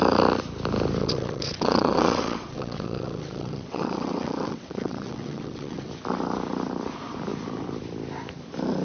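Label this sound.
cat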